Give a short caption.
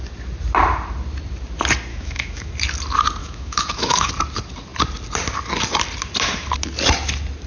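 Thick white cream squelching out of a squeezed plastic bottle.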